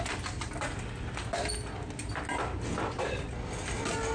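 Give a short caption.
Scattered clicks, knocks and light rattles of a self-contained breathing apparatus being handled: harness buckles, straps and the metal frame and air cylinder knocking about.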